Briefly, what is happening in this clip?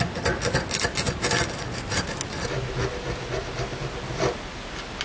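Flat metal scraper blade scraping crusty corrosion off a brass trench-art lighter.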